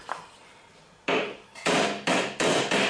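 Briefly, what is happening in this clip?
Hammer blows on a steel rod used as a drift to drive out the stuck rear shock mounting bolt of a Yamaha FZ600: a few single strikes.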